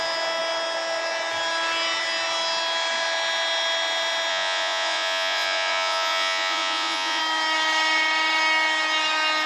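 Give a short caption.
Oscillating cast saw running with a steady whine as it cuts through a leg cast, its pitch sagging slightly now and then under load.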